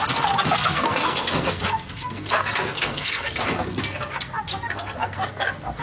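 A flock of young chickens, cockerels and hens, clucking and calling over one another in a pen.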